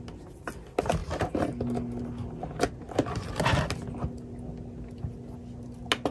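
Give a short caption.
Handling noise as a laptop is set down and shifted on a box.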